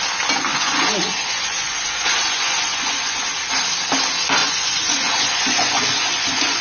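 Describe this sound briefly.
Sauced macaroni sizzling in a hot kadai while a spatula stirs and tosses it, with frequent sharp clicks and scrapes of the spatula against the pan over a steady hiss.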